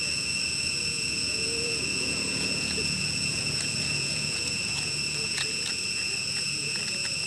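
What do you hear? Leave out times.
Steady high-pitched insect drone, one held whine with overtones, over a low background rumble.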